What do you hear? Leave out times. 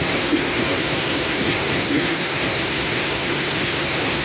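Steady rushing roar of a nearby waterfall, an even unbroken noise of falling water.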